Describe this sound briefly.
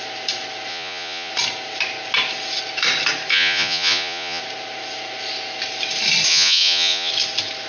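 Metal brake parts clicking and scraping as a drum brake's spreader bar and brake shoe are handled and fitted against the backing plate: scattered light clicks.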